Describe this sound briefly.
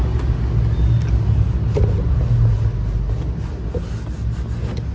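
A low, uneven rumble with a few faint scrapes and ticks as a cloth towel is rubbed and wiped over a leather handbag.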